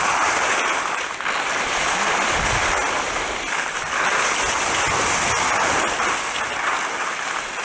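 Skis hissing over wet, rain-soaked snow, swelling with each turn every one to two seconds, over a steady rush of rain and air on the head-mounted camera's microphone. A brief low rumble comes about two and a half seconds in.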